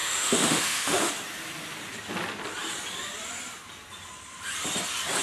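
Radio-controlled monster trucks driving, their electric motors whining and rising and falling in pitch, with several louder knocks.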